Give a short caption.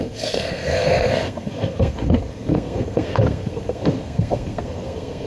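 Handling and movement noise right beside the microphone.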